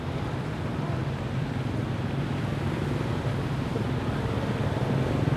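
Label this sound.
road traffic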